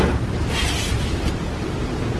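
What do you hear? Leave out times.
Pencil drawing straight lines on paper along a clear grid ruler: a few short scratching strokes, with the ruler slid across the sheet between them.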